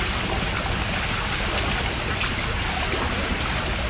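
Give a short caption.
Steady rush of flowing water, an even unbroken splashing hiss.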